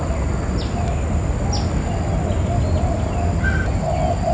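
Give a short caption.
Birds calling in a bird park: a continuous fluttering mid-pitched calling runs throughout.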